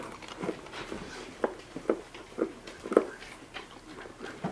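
Border collie giving a run of short, soft whines, about two a second, as a dog begging for food does.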